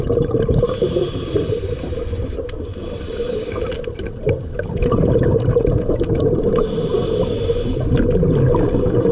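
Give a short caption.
Underwater sound of a scuba diver breathing through a regulator.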